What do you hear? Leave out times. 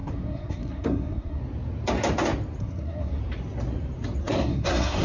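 A few short runs of a cordless drill on the trailer's side wall.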